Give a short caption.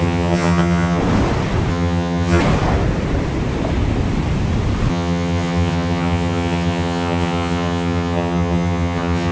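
Thunderstorm: a steady, heavy hiss of rain broken by several sharp thunder cracks.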